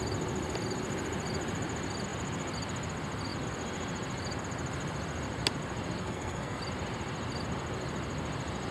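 Steady low rumble of trains at the track, with insects chirping about twice a second and a single sharp click about five and a half seconds in.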